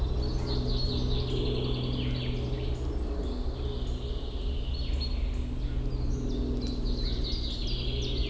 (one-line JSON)
{"title": "Morasko Nature Reserve, eastern border - wildboar kingdom", "date": "2015-04-11 12:38:00", "description": "(bianarual) forest activity at the border of the Morasko Nature Reserve. all treas crackling as if there are releasing pockets of air. inevitable roar of various planes.", "latitude": "52.48", "longitude": "16.90", "altitude": "138", "timezone": "Europe/Warsaw"}